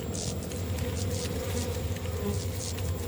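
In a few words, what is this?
drone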